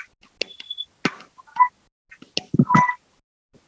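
Mostly quiet, with a few faint short clicks and brief tone blips as hands center terracotta clay on a small motorised portable pottery wheel.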